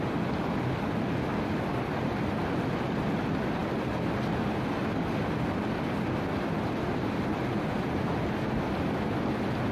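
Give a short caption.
Steady rainfall, an even, unbroken hiss that holds at the same strength throughout.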